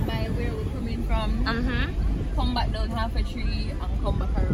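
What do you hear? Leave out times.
People talking inside a moving car over the steady low rumble of its engine and tyres on the road, heard from within the cabin.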